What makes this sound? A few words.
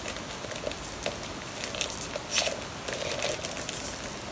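packaging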